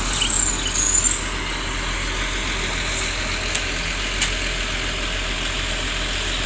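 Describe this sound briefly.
Diesel engines of a Volvo EC210B long-reach excavator and a Hitachi ZX200 excavator running steadily at work.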